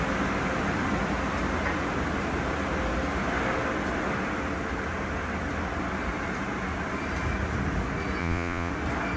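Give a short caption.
Car wash tunnel conveyor and equipment running with a steady rushing noise that eases slightly.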